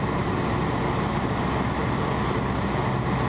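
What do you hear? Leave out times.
Ag Cat agricultural biplane's engine running steadily at constant power, a loud, even drone that does not change.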